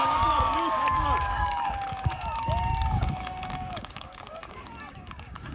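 Several high-pitched children's voices shouting at once in long, drawn-out calls for about four seconds, then dying away.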